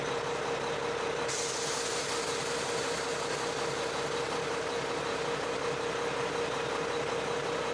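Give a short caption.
An engine running steadily.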